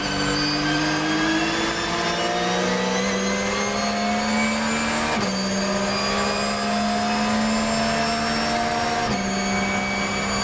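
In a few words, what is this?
race car engine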